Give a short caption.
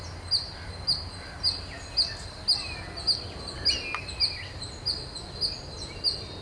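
Outdoor wildlife ambience.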